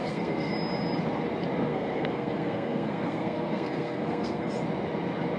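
Southern Class 377 electric multiple unit running at speed between stations, heard from inside the carriage: a steady rolling rumble with a faint steady hum.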